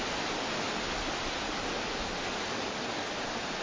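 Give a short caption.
Waterfall and fast-flowing river water rushing steadily.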